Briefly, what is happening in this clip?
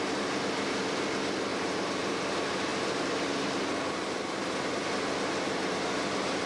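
Helicopter engine and rotor running steadily in flight, heard from inside the cabin as a constant dense noise with a few steady hums through it.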